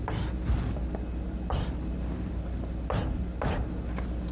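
Chalk tapping and scraping on a blackboard as code is written: several short, sharp taps spread out over a few seconds, with a low steady hum underneath.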